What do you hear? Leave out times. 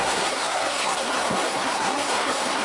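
Fast-flowing stream rushing and splashing steadily. A few short high squeaks cut through.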